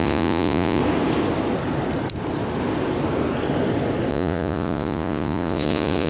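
Steady rushing noise of wind and moving water, with a single sharp click about two seconds in and a fainter one later.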